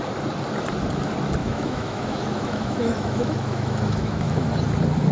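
Steady rush of a small stream flowing over rocks, with a low motor hum rising under it near the end.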